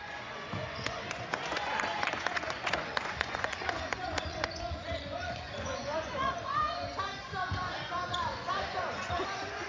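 Basketball bouncing on a hardwood gym floor, with a quick run of sharp knocks in the first half and voices in the background, echoing in the large hall.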